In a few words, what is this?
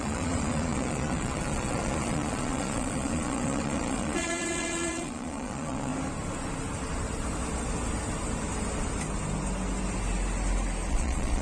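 bus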